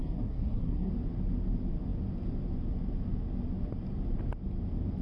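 Steady low road rumble of a car driving, heard from inside the cabin, with a small click about four seconds in.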